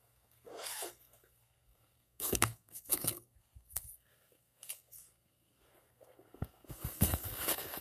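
Rustling, scraping and bumping of a handheld phone moving against clothing, with a short burst of knocks about two and a half seconds in and a longer stretch of rustling near the end.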